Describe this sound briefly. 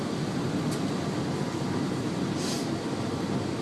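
Train running at speed, a steady rumble of wheels on rails heard from inside the driver's cab.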